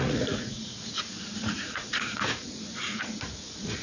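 Handling noise from a Stihl MS170 chainsaw being taken apart by hand: a louder rustle right at the start, then scattered light clicks and knocks of plastic and metal parts.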